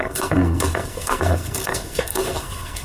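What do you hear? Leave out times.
Kitchen knife chopping green chilies on a thick wooden chopping board.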